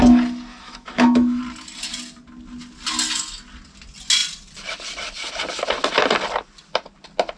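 Hand-dismantling a small portable generator: knocks as the fuel tank is lifted off the frame, then stretches of scraping and rubbing with light metal clinks from parts and a screwdriver.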